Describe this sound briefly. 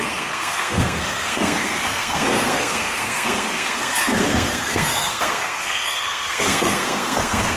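Electric RC off-road buggies, among them a Schumacher Cat L1 with a brushless motor, running laps on a carpet track. The motors whine up and down in pitch with the throttle, and short knocks and thumps come from the cars landing and hitting the track.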